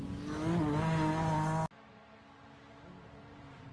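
Rally car engine at high revs, loud, its pitch climbing as it accelerates, cut off abruptly about two seconds in. After the cut, a quieter engine hums steadily in the distance.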